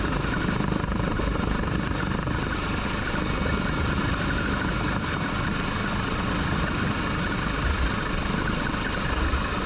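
MH-139A Grey Wolf twin-turbine helicopter in flight, heard from inside the open cabin door: steady rotor and engine noise with no change in pitch or level.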